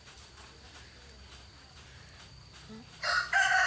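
After about three seconds of faint background, a rooster crows loudly in one long call.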